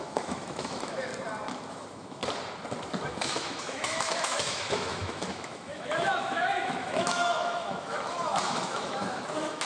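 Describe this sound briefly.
Roller hockey play: repeated sharp clacks and thumps of sticks, puck and bodies against the boards, under voices of players and onlookers calling out.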